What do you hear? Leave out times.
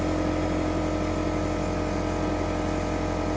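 Air compressor running steadily, its motor and pump giving a constant pitched hum over a hiss.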